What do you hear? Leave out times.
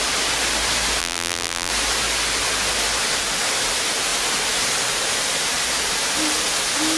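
Steady rushing of a waterfall plunging into a rock pool.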